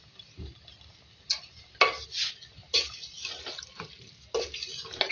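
A wooden spatula stirring chunks of bottle gourd and potato in a metal cooking pot, with a handful of irregular scrapes and knocks against the pot.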